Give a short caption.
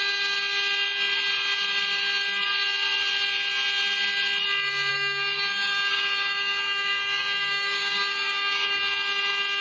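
CNC router spindle running with a steady high-pitched whine while its engraving bit cuts into a copper plate.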